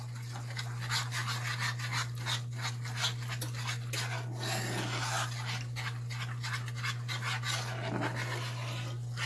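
A spoon scraping and rubbing around a skillet in quick, continuous strokes as a flour-and-milk sauce is stirred while milk is poured in, over a steady low hum.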